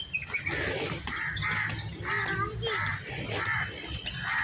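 Crow cawing faintly, a steady run of short caws about two a second, starting about half a second in.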